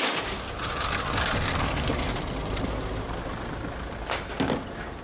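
Steady road and engine noise of a vehicle cruising at highway speed, heard from inside the cab, with two short knocks a moment apart about four seconds in.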